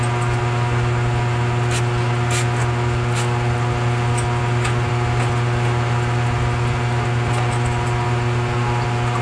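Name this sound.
hum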